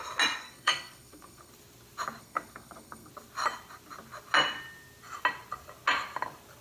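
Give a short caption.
Ceramic dinner plates knocking and clinking on a countertop as they are handled and moved by hand.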